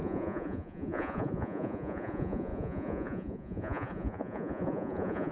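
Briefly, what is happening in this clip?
Full-suspension mountain bike running down a dirt trail: steady wind rush on the microphone mixed with tyre noise and bike rattle, with a few sharp knocks from the bike over bumps.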